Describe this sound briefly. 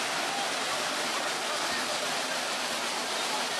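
A waterfall's white water rushing over rocks.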